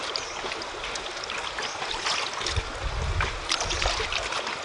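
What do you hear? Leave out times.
Stream water running steadily over rocks.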